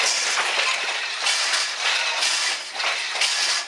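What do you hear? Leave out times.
Rapid, dense metallic clinking and ticking from hand work at the warp of a wooden handloom.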